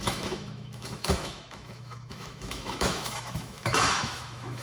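Hands rummaging in a cardboard shipping box: rustling of packing material and cardboard flaps with a few scattered knocks, the loudest a crinkly rustle about four seconds in, over a low steady hum.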